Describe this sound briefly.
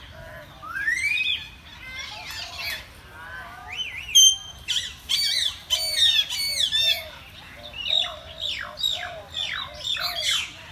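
Aviary birds, parrots among them, calling: many short, shrill squawks and whistles that sweep up and down in pitch, over a soft lower note repeating steadily underneath.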